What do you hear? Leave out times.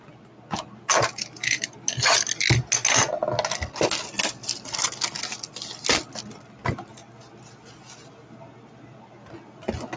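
A trading-card blaster box and its card packs being ripped open by hand: several bursts of tearing and crinkling cardboard and wrapper, with sharp clicks in between.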